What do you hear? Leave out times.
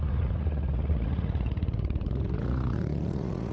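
Motorcycle engines running.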